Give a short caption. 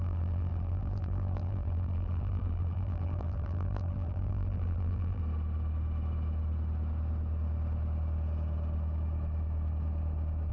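Fishing boat's motor running steadily under way, a loud, even low drone.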